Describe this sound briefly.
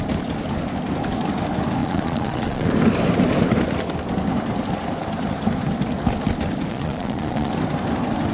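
Motorised Lego toy train running on plastic track.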